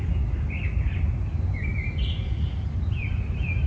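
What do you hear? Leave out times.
Birds chirping, short high calls scattered throughout, over a steady low background rumble.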